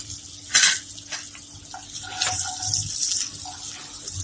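Butter sizzling as it melts in a hot non-stick kadai, hissing with irregular crackles and pops and one sharper spatter about a second in. A wooden spatula scrapes through it near the end.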